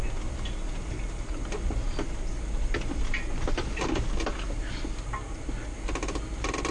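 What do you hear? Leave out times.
Jeep Wrangler driving slowly over a bumpy dirt trail: a steady low engine and drivetrain rumble, with frequent knocks and rattles as the vehicle rocks over ruts and roots.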